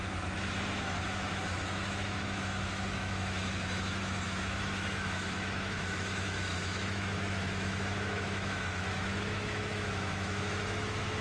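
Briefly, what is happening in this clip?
Heavy diesel engine of earthmoving machinery running steadily under load.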